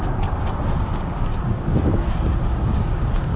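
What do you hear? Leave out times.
City street traffic passing a moving bicycle.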